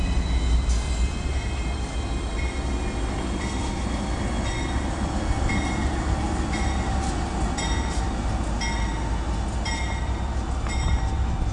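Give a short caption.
Three Union Pacific diesel locomotives passing close by.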